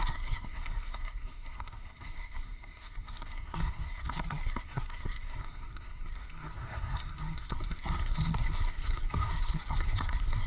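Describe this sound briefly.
Mountain bike riding fast down a rough dirt singletrack: a steady low rumble of wind and trail, with constant clicking and clattering as the bike rattles over bumps.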